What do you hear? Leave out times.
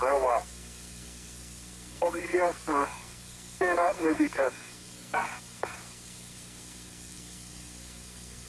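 Voices over a narrow-band space-to-ground radio loop, in short clipped bursts with pauses, over a constant hiss and a steady low hum.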